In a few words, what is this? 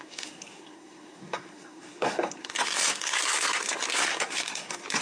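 plastic bag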